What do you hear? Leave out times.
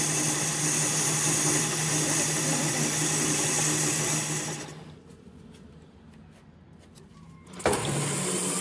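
Metal lathe running steadily, with a low hum and a high whine, while turning a steel bearing sleeve.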